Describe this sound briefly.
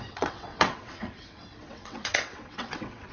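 Handling and rustling of the packaging as a boxed crockery set is unpacked, with irregular small clicks and a few sharp knocks.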